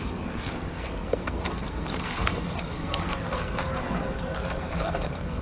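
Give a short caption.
Water poured onto the soil of a potted plant.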